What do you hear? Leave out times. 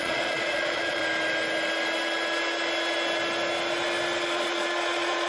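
Handheld electric heat gun running steadily, a rush of blown air with a steady pitched hum under it, heating a Kydex holster to soften it for reshaping.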